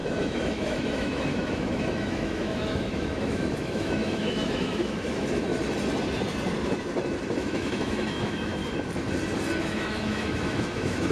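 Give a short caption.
Union Pacific mixed freight train's cars rolling steadily past at a grade crossing, their wheels clacking over the rail joints, with faint steady high ringing tones above the rumble.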